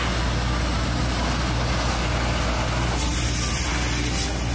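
Engine of site machinery running steadily under a loud, even hiss: the noise of the crew cleaning dust and dirt out from under the rebar of the mat foundation.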